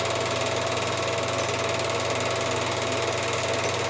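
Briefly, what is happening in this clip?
Film projector running, an even mechanical whirr over a constant hum, with no change in speed or level.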